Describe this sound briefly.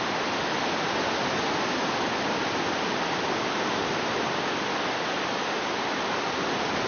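Ocean surf breaking and washing onto a sandy beach, a steady, even rush that doesn't let up.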